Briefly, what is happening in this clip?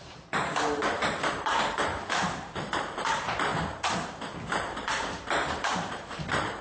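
Table tennis rally in chopping play: the celluloid-type ball clicking in a quick, even run of hits off bats faced with Yasaka Rakza XX rubber and off the table.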